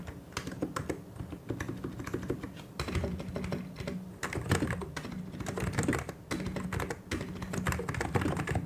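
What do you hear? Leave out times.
Typing on a mechanical keyboard with Korean-legend keycaps.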